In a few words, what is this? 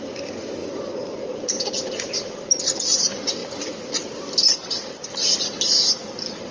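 animal squeaks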